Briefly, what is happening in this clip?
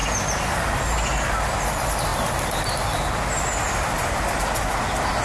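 Outdoor park ambience.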